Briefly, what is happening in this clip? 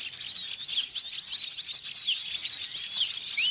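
Bird-lure recording of a noisy mixed chorus of many small wild birds calling at once: a dense, continuous mass of high chirps and twitters.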